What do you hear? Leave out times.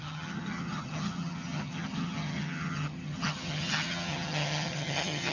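Sport quad's engine revving up and down as it is ridden hard through sand, its pitch rising and falling with throttle and gear changes.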